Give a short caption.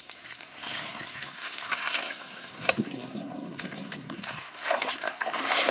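Shallow muddy water sloshing and splashing in irregular bursts as hands grope through it and feet wade, with many small wet splatters.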